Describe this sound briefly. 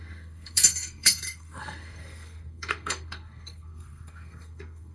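Scattered metallic clicks and clinks of a hand tool working the rear shock absorber's top mount fixing on a Triumph motorcycle.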